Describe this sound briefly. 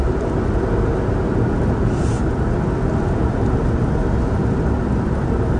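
A car driving, heard from inside the cabin: a steady low rumble of engine and road noise, with a few short hissing sounds over it.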